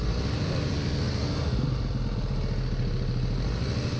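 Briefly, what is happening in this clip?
Sport motorcycle engine running steadily at low speed as the bike rolls slowly along.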